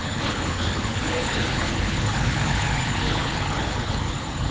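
Steady background noise with a low rumble and a thin, steady high-pitched whine, with no distinct events.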